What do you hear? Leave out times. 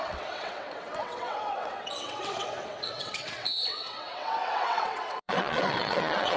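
Live college basketball game sound in an arena: a ball bouncing on the hardwood amid court and crowd noise.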